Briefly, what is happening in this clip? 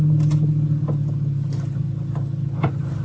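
Small clicks and taps of a narrow cut ceramic wall tile being pressed and nudged into place against the neighbouring tiles.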